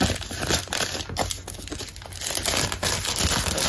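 Clear plastic shrink-wrap crinkling and tearing as it is peeled off a Blu-ray box by hand, in faint, irregular crackles.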